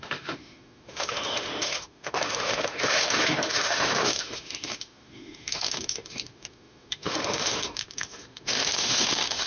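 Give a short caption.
Clear plastic protective bag crinkling as it is handled and pulled off a model airliner.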